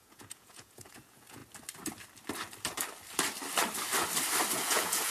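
Hoofbeats of a cantering horse, faint at first and growing louder from about two seconds in, then a louder spell of splashing and hoof strikes as it goes into the water jump.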